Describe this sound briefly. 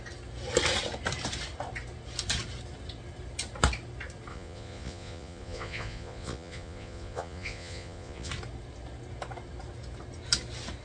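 Hands tossing cooked spaghetti in a disposable aluminium foil pan.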